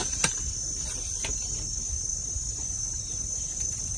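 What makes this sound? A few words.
insects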